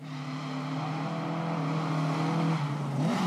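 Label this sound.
rally car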